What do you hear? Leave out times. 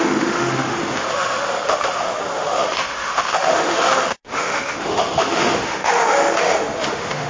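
Skateboard wheels rolling over concrete, with sharp pops and clacks of the board during flatground tricks.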